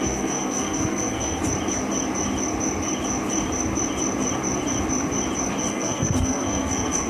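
A quiet background with a steady high-pitched tone and a soft chirping pulse about three times a second, insect-like, under faint pen strokes on paper.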